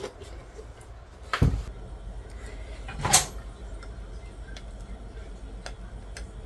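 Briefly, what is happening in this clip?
Scattered kitchen handling noises: a few light clicks and knocks of glassware and utensils.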